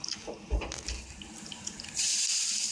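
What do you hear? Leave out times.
A cat licking purée from a bowl, a run of small wet smacking clicks.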